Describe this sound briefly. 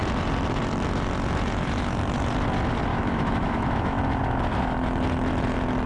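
Racing kart engine heard from on board, running hard and steady at speed, its pitch dipping briefly a few times and climbing back.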